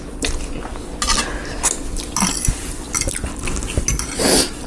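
Close-up eating sounds: metal forks clinking and scraping on plates while twirling spaghetti, with noodles slurped and chewed. There are many short sharp clicks throughout.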